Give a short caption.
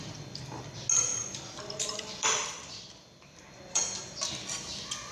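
Metal spoons clinking and scraping against ceramic bowls and plates as food is served, with several sharp clinks that ring briefly.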